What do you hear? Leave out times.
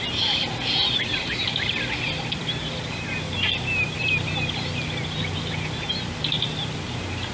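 Several wild birds chirping and calling, a busy scatter of short high notes and quick sweeps through the whole stretch, with a faint low hum coming and going underneath.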